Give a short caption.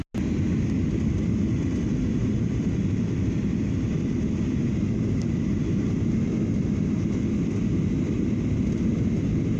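Steady airliner cabin noise on final approach: the low, even rumble of the engines and rushing air heard from inside the passenger cabin.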